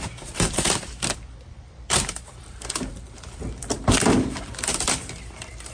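A small knife stabbing and slashing through the clear plastic zip-in upper window of a Jeep Wrangler JK's Mopar half door: a series of sharp rips and crackles of tearing plastic, the loudest and longest about three and a half seconds in.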